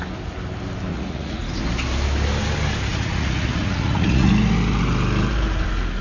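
A motor vehicle passing close by: a low engine rumble that builds over about three seconds, is loudest a little past the middle, and fades near the end.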